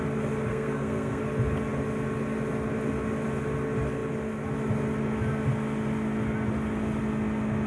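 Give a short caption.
Motorboat engine running steadily at speed while towing an inflatable tube, heard from on board over the rush of water past the hull.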